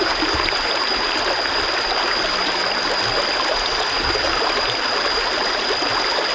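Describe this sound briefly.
Shallow rocky stream running steadily.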